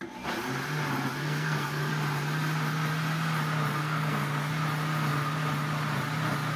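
Red countertop blender switching on and running at a steady speed, churning a liquid mix of grape juice, condensed milk and cream, with a steady motor hum under the whirring of the blades.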